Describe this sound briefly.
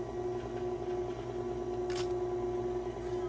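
A steady motor hum at a constant pitch, with scattered light clicks of a spoon scooping cookie crumbs into plastic cups.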